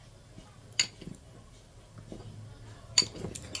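Metal fork clinking against a ceramic bowl as sausages are worked with it: one sharp clink about a second in, then a quick cluster of clinks near the end.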